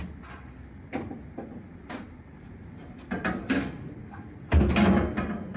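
Aluminum fuel cell being shifted around in a Jeep's rear tub: several light knocks and clacks, then a heavy thump about four and a half seconds in as it is set down on the tub floor.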